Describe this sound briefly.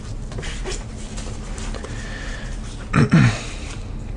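Gloved hands handling and stacking Panini Immaculate card boxes on a table: irregular knocks and clicks as the boxes are lifted, set down and slid together.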